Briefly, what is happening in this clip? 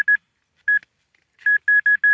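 Handheld metal-detector pinpointer probing a dig hole, giving short, identical high-pitched beeps in quick groups of one to four, its signal for metal in the soil. Faint scraping of dirt sounds between the beeps.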